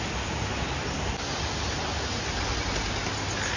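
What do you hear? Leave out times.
Outdoor ambience.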